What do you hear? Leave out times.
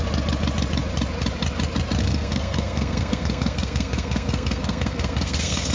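Small single-cylinder engine running steadily with a rapid, even thumping, driving the belt of a miniature juicer.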